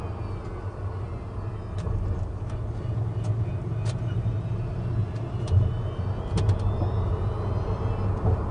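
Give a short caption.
Tesla Model 3 Performance driving at low speed: a steady low tyre and road rumble.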